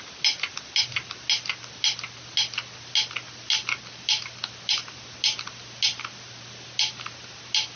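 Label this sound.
clicking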